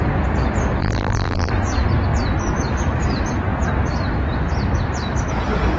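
Small birds chirping: a rapid series of short, high, falling chirps, about four a second, that stop shortly before the end, over a steady low background rumble.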